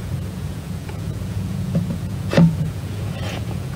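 Brake fluid being poured from a plastic bottle into a plastic brake master cylinder reservoir, faint, with one short knock about two and a half seconds in.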